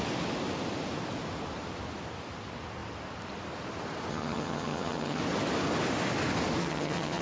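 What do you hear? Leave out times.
Small waves breaking and washing up a pebble beach. The sound swells and fades in slow surges.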